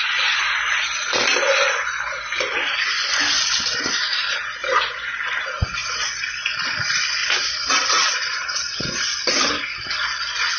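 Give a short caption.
Mutton pieces frying in hot oil in a non-stick wok, a steady sizzle, with a metal spoon stirring and scraping the meat around the pan in irregular knocks.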